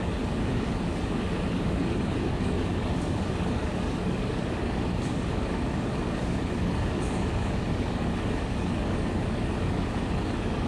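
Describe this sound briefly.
Steady low rumble of heavy diesel engines with a faint even hum in it, unchanging throughout.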